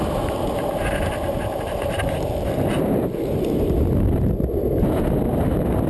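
Wind buffeting a handheld action camera's microphone while a longboard's urethane wheels roll over asphalt on a downhill run. The upper hiss thins out a little before halfway.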